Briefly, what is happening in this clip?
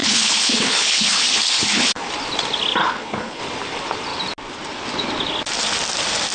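Chopped duck, lemongrass and leaves sizzling in a large wok over a wood fire, the sizzle changing abruptly several times.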